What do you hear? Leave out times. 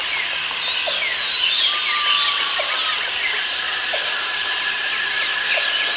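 Nature ambience of insects and birds.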